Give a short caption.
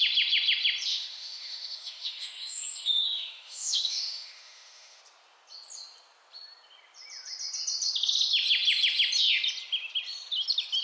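Recorded birdsong used as a soundtrack: birds chirping in short repeated notes.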